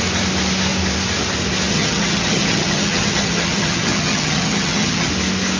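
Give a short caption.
Machinery running steadily: a constant low hum over a broad, even rush of noise, with no change in pace.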